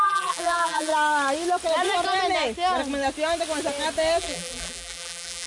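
A high-pitched woman's voice in long, drawn-out phrases for about five seconds. It gives way to a quieter rustling haze as people push through tall grass.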